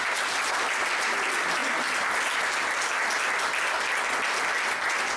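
Audience applauding: dense, steady clapping from a seated crowd that starts abruptly and holds at full strength.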